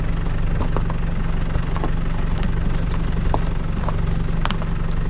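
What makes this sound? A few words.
vehicle engine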